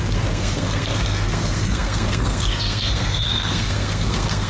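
Five-week-old St Bernard puppies eating dry kibble: a faint, irregular patter of small crunches and clicks from many mouths and the food bowl, with a brief high squeak about three seconds in.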